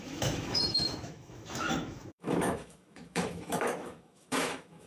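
Metal parts of a hand-worked sewing machine head being handled and adjusted: a string of short scrapes and clicks, with a brief high squeak about a second in.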